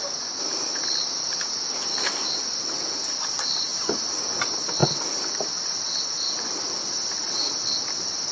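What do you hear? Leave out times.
A steady, high-pitched insect chorus.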